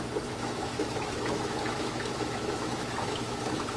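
Water jet from the nozzle of an impact-of-jet apparatus running steadily against the 45-degree impact plate, with the pump running: a steady rush of water over a low, even hum.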